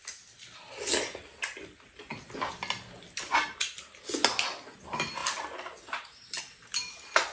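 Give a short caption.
Close-up eating sounds: irregular chewing and slurping mouth noises, with a metal spoon clinking and scraping against a frying pan and bowls.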